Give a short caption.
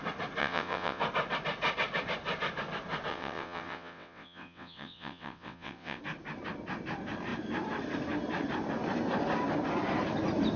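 Archive recording of a steam locomotive at work, its exhaust beating quickly and evenly.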